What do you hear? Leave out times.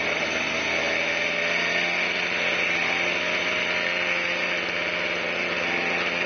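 Small two-stroke brushcutter engine running steadily, driving a sanding disc fitted in a drill chuck on its output shaft.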